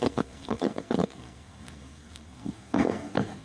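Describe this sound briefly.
Box cutter slicing through packing tape and scraping along a cardboard box in short, irregular strokes with pauses between them.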